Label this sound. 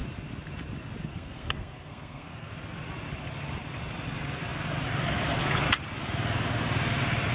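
car engine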